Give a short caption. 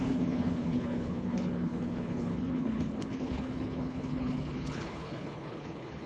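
Scania bus's diesel engine and cooling fan running, heard from inside the passenger saloon: a steady hum whose pitch rises and falls with engine speed.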